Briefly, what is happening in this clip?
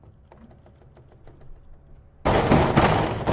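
Foosball table being played: scattered sharp knocks and clacks of the rods and player figures, a stretch of rattling.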